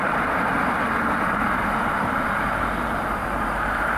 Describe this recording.
one minute for this corner: Za tremi ribniki and Terčeva ulica